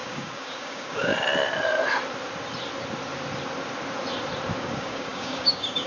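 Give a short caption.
Steady buzzing of a honey bee swarm clustered on and around an open hive box.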